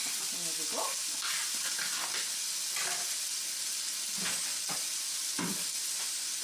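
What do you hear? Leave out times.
Square sausages and chopped onions sizzling in frying pans, a steady hiss, with scattered light scrapes and clicks as butter is spread on a bread roll and the sausages are turned.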